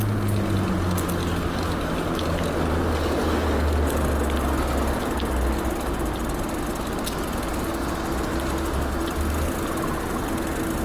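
A motor vehicle's engine running steadily at low revs, a low hum under general street noise, with a few faint scattered ticks.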